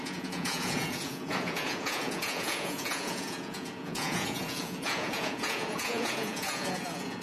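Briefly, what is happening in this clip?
Automatic CNC ring-making machine straightening and bending steel bar into stirrup rings, with metallic clinking and clatter as the bent rings fall onto the pile of rings.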